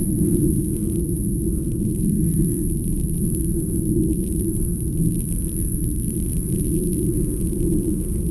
at the edge of a city park, Maribor - night cricket
on a night the day before this ”electrified" cricket was accompanying rain near mournful willow tree, night after he moved his location from the meadow, that was meantime cut, to the bushy area close to the edge of a park